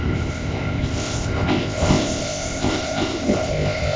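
Kintetsu electric train running alongside the platform: a low rumble of wheels on rail with scattered knocks, under a steady high whine. It grows louder in the second half as the cars come past.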